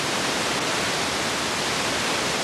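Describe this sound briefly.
Steady, even hiss with nothing else in it: the background noise of a silent film's tape or video transfer.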